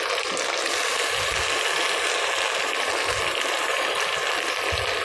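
Frozen block of saluyot (jute leaves) frying in hot oil with browning garlic and coriander: a steady sizzle with small crackles.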